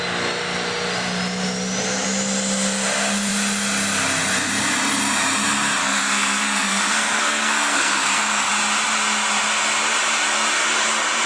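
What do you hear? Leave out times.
Light pro stock pulling tractor's turbocharged diesel engine running at full power under load as it drags the weight sled.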